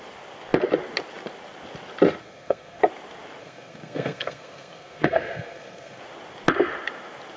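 Heavy wooden maul striking a steel wedge to split a log. There are three sharp blows, one about a second in and two close together near the end, with softer knocks of wood between them.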